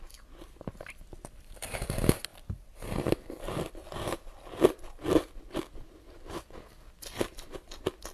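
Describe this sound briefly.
Ice coated in matcha powder being bitten and chewed close to the microphone: a dense run of crisp crunches, with louder bites now and then.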